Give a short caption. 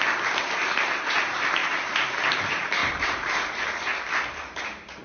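Audience applauding.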